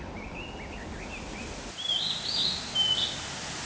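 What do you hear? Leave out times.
Small birds chirping in short separate calls over a quiet background.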